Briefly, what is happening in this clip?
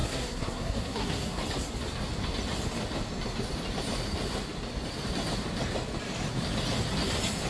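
Long container freight train rolling past, its wagon wheels clicking over the rail joints in a steady run.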